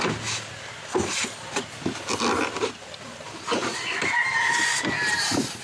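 Plastic boot sill trim being pushed and snapped back into place: a series of sharp clicks and knocks. A rooster crows once in the background about three and a half seconds in.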